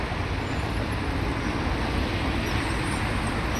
Rotterdam, Stadhuis, Rotterdam, Netherlands - Weena rotonde
Traffic jams, trams, cars, motorcycles, people. Very busy area in the city, especially on a Friday afternoon.